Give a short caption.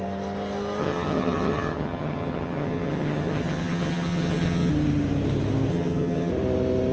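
Sport motorcycles passing through a hairpin bend one after another, engines revving: the engine note falls as they slow into the curve and rises again as they accelerate out.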